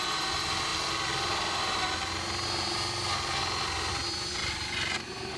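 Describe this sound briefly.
Cordless drill with a hole saw running steadily, cutting a vent hole through foam-board insulation.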